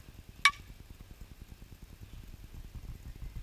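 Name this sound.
softball bat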